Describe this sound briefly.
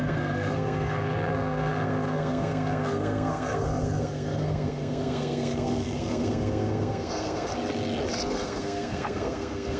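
Racing powerboat engines running hard at speed, a loud steady drone of several tones.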